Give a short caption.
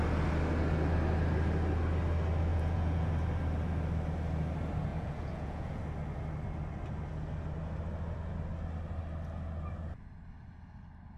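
Tractor engine running steadily while pulling an 11-leg seed drill through wet, heavy soil, with a broad rushing noise over its low hum; the drill is taking some pulling.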